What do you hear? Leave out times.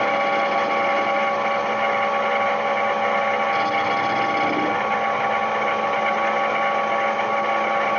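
CNC lathe spindle turning a steel round bar at about 1000 RPM, a steady machine whine of several constant tones.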